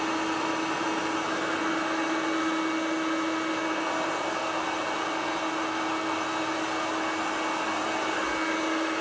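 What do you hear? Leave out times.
Hoover Turbomaster upright vacuum cleaner running steadily while it is pushed across rugs and a wooden floor, an even motor drone with a held tone.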